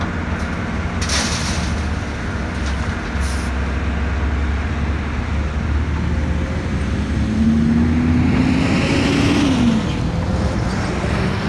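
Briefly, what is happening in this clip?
Diesel engine of a Volvo EC330BLC excavator running steadily as it loads a dump truck.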